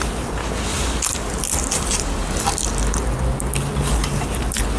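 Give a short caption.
A person chewing food with the mouth close to the microphone, with scattered short wet clicks and smacks.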